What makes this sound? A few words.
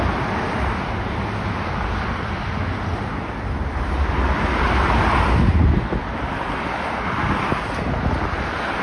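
jet airliner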